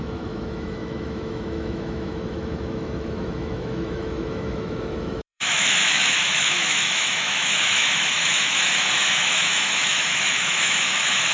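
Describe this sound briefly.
Sandblasting: compressed air and fine sieved sand hissing loudly and steadily from a hand-held improvised nozzle onto the blades of an impulse-reaction turbine rotor, stripping its coating.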